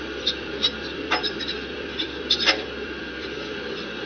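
Hand fumbling behind a boiler's recirculation pump, working its rear retaining clip into place by feel: scattered light clicks and knocks of plastic and sheet-metal parts, over a steady low hum.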